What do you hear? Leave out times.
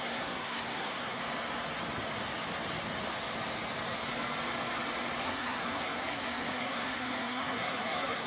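Engine of heavy tree-service machinery running steadily, its pitch shifting slightly up and down a few times.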